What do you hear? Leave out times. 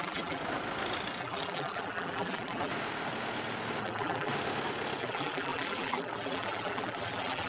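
Road roller's engine running steadily.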